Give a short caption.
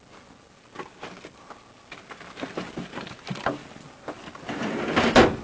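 Scattered small knocks and clicks of handling at a metal cabinet.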